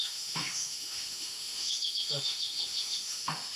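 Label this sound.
chirping animal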